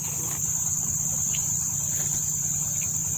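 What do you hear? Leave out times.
Steady high-pitched insect chorus, one unbroken buzzing tone, over a low steady hum, with a few faint short clicks.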